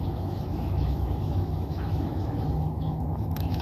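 A steady low background rumble, with a few faint ticks about three seconds in.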